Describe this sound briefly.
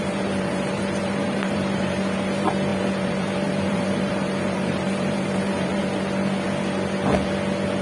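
A steady electrical hum runs throughout, with a few faint, light taps of a kitchen knife against a plastic cutting board as a soft loaf of bread is sliced.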